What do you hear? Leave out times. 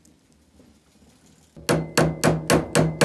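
Hammer tapping a bent metal screwdriver sleeve fitted over a steel rod on a vise anvil, straightening it, with a ringing metallic clink on each blow. There are two runs of even blows.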